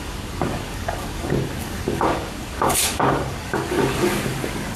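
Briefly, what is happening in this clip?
Hands handling and bundling a car remote-start wiring harness with a roll of cloth harness tape: scattered light clicks and rustles of wires and connectors.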